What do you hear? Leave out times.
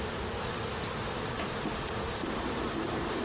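Honey bees buzzing steadily over the frames of an opened hive. A thin, steady high whine runs above the hum throughout.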